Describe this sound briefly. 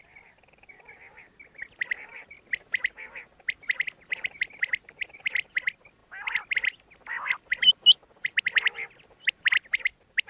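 Quail calling: a rapid, dense series of short chirping calls that barely pause.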